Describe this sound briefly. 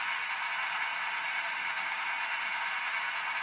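HO scale model freight cars rolling slowly along the track: a steady rattling hiss of small metal wheels on the rails.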